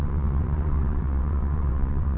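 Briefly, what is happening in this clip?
A car driving at a steady speed: an even rumble of road and engine noise that does not change.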